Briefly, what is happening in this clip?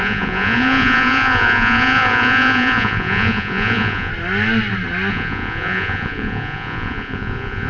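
2013 Polaris Pro RMK snowmobile's two-stroke engine ridden through deep snow.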